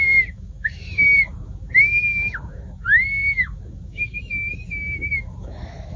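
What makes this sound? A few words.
whistle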